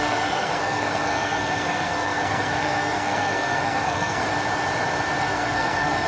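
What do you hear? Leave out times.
Hair dryer running steadily, an even rush of air with a thin high whine over it.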